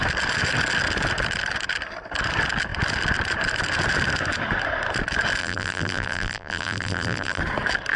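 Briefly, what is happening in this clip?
Radio-controlled truck's motor and drivetrain whining loudly at a steady high pitch close to the mounted camera, cutting out briefly several times as the throttle is let off. Low knocks come from the truck bouncing over rough ground.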